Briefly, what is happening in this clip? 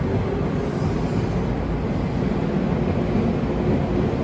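413 series electric multiple unit pulling out and accelerating past, its traction motors humming and rising in pitch over a heavy rumble of wheels on rail.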